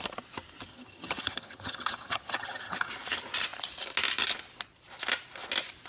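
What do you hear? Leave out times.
A paper roll of Lincoln pennies is broken open, and the coins clink and slide against each other and a wooden tabletop as they are spread and sorted by hand. The sound comes in bursts of rapid clinks with short pauses between them.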